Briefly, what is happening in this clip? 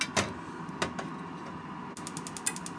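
Scattered light clicks and taps of chopsticks and a spoon against a bowl as egg and chopped ingredients are mixed, over steady background noise with a faint steady tone.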